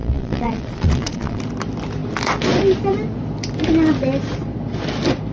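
Newspaper and plastic packing material crinkling and rustling as it is handled, in irregular crackles with a louder one near the middle.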